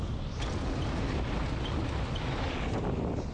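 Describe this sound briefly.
Wind buffeting a helmet-mounted action camera's microphone as a mountain bike rides downhill at speed, with the bike's tyres on dirt and frequent rattles and knocks from the bike over rough ground.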